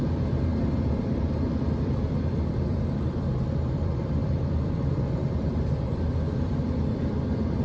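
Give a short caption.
Interior cabin noise of a Mercedes-Benz Citaro G facelift articulated bus cruising at road speed: a steady engine drone and road noise, with a faint high whine that rises and falls a few times.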